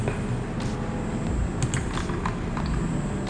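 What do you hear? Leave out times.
Computer mouse clicking irregularly: scattered sharp clicks over a faint low steady background hum.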